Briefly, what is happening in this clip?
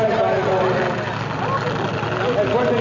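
Monster truck engine revving hard, its pitch climbing and falling again and again.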